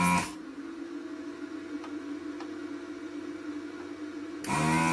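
Anesty ZD-915 desoldering station's vacuum pump running with a steady pitched hum while the gun's trigger is held to suck molten solder off a pin. It cuts out about half a second in, leaving a quieter steady hum, and starts again near the end.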